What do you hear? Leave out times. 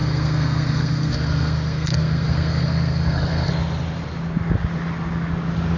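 MTO Sport autogyro's engine and propeller giving a steady low drone as it flies.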